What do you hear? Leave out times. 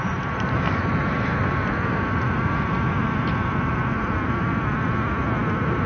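A steady buzzing hum with a slight waver in pitch, over a low rumble.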